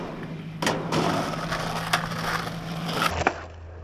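Skateboard wheels rolling on a concrete slab, with a few clicks as they cross cracks, then a sharp wooden clack of the board near the end as the skater does a kickflip.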